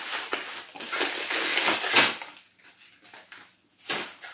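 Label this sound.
wrapping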